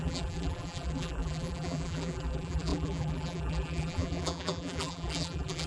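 A metal spatula stirring and scraping fried short noodles in a steel wok over a gas burner, with a steady low rumble underneath. From about four seconds in, the spatula strikes the wok in a run of sharp clanks.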